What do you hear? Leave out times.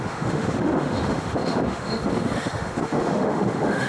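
Running footsteps of cross-country runners on soft, muddy ground strewn with dead leaves.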